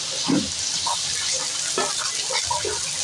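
Garlic sizzling in hot oil in a wok as chopped greens are pushed in off a cutting board. A metal spatula knocks and scrapes against the wok a few times.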